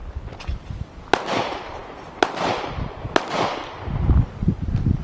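Four handgun shots from a semi-automatic pistol, unevenly spaced: three about a second apart, then a pause and a fourth. Each crack is followed by a short ringing tail.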